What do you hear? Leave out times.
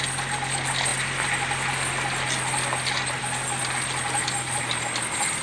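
Steady drone of the tow vehicle's engine pulling the pirate-ship ride on its trailer, under a constant irregular clatter and knocking from the ship's structure as it rolls.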